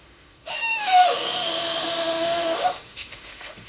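A drawn-out metallic squeal as the automatic transmission is lowered out of the car on a transmission jack: it slides down in pitch, holds steady for about two seconds and stops, followed by a few light clicks and knocks.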